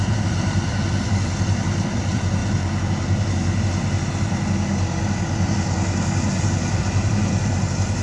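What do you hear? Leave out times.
Balkar B525 combine harvester running steadily while cutting wheat.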